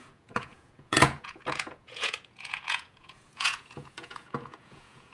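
Makeup items being handled: an irregular string of sharp clicks and clatters, the loudest about a second in.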